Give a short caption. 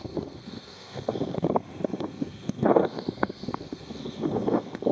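Four-seat chairlift in motion.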